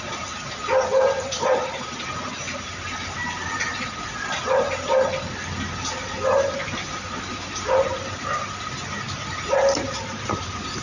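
Puppy giving short, faint yelps, about nine of them spread through the stretch, some coming in quick pairs.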